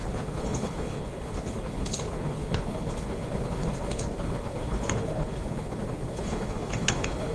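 Computer mouse clicking, about a dozen short, irregular clicks with a quick double click about six and a half seconds in, over a steady low background hiss and hum.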